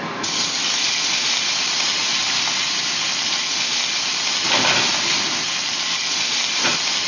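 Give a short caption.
Food sizzling as it fries.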